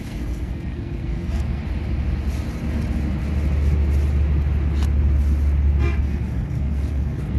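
A motor vehicle's engine running close by, its low rumble growing louder from about three seconds in, with a brief horn toot about five and a half seconds in.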